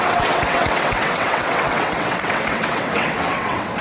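A crowd applauding, dense clapping that eases off near the end.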